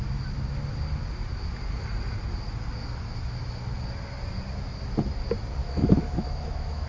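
Crickets chirping in one steady, high, unbroken trill over a low rumble, with a few faint rustles about five to six seconds in.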